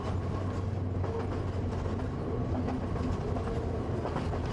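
Passenger train running on the rails, a steady low rumble with faint irregular clicks of the wheels over the track.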